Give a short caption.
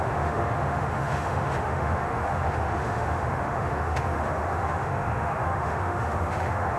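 Steady low background noise, an even rumble and hiss, with a few faint ticks scattered through it.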